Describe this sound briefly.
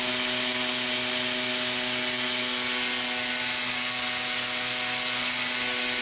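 Makita electric hand sander running steadily with a fixed-pitch hum, strapped to a metal can of carburetor cleaner and shaking the can and its fluid as a homemade ultrasonic-style parts cleaner.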